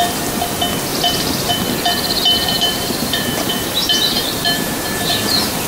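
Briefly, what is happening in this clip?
Sheep bells clinking lightly and irregularly as the flock grazes, the same few ringing notes repeating over and over.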